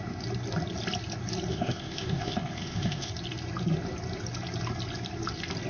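Bathroom sink faucet running steadily, the stream splashing onto a cupped hand and into the basin.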